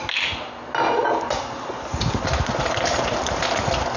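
About a second in, a short ringing knock of glass on a hard countertop. Then a ball of bread dough is turned around inside an oiled glass bowl by hand, a steady rubbing with light rattling and scraping of the bowl.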